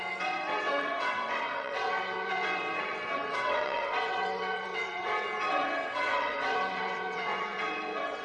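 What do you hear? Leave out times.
Church bells being rung in changes: a continuous, even run of bell strikes from the tower's ring.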